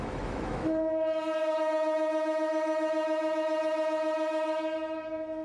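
A CC 201 diesel locomotive's horn gives one long, steady blast of about four and a half seconds, starting about half a second in over a dense rumble and fading near the end.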